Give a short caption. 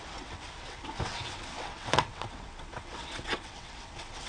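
Soft handling of a small lined fabric bag as it is turned right side out through its open zip: faint fabric rustling with a few soft clicks.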